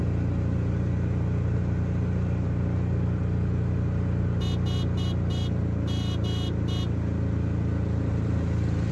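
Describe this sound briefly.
Road vehicle's engine running steadily under way, with wind and road noise.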